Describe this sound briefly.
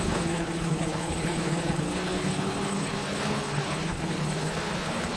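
DJI F550 hexacopter's six electric motors and propellers humming, heard from the onboard camera.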